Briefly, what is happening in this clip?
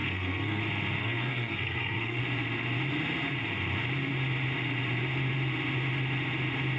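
Modified race car's engine idling loudly, heard from inside the cockpit.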